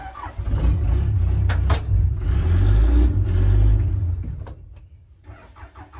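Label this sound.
tractor engine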